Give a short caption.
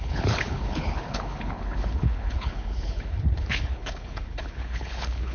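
Footsteps on a concrete driveway with the rustle and light knocks of a handheld phone being carried.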